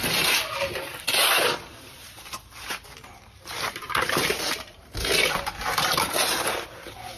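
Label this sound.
mortar scooping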